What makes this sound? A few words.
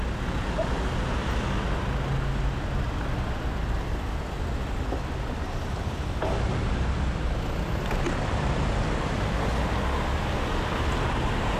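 traffic noise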